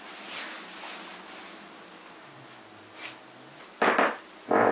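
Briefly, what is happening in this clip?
Hands rubbing across leather sofa upholstery, giving a few soft swishes.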